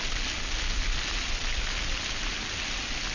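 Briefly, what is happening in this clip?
Floor fountain jets splashing: water shooting up and falling back onto wet stone paving, a steady hiss of falling water with a low rumble underneath.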